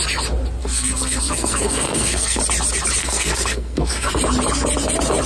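Brown felt-tip marker scribbling back and forth on paper while coloring in a shape, faint, with brief breaks between bursts of strokes.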